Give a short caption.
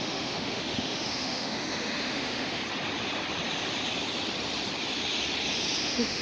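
Steady rushing hiss of outdoor city street noise with road traffic, even and unbroken.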